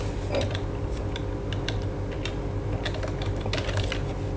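Computer keyboard being typed on: a run of faint, irregular key clicks, over a steady low hum.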